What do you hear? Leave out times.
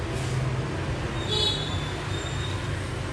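Steady low rumble of busy kitchen and street background, broken by a few sharp knocks and clinks.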